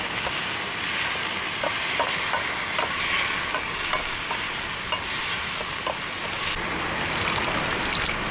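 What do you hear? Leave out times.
Chunks of meat sizzling and frying in hot oil in a cast-iron pot, with a steady hiss.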